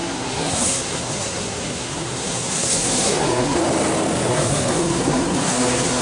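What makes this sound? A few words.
car wash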